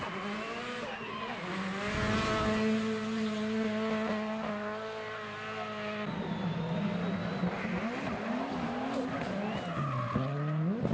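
Hill-climb competition cars driven hard uphill one after another, their engines revving high and dropping through gear changes, with tyre squeal.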